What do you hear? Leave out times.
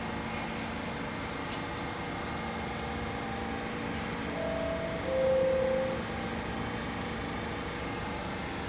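New York City subway train standing at a station with a steady electrical hum.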